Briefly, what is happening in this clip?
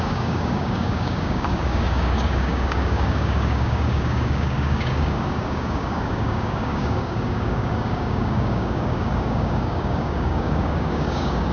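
Steady road traffic: a line of cars and pickups idling and creeping toward a gate checkpoint, a continuous low engine and tyre rumble.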